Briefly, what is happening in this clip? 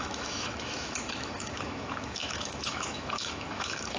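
Close-miked chewing and biting of spicy braised snail meat: wet mouth sounds with frequent irregular sharp clicks and smacks, along with fingers pulling the sticky pieces apart.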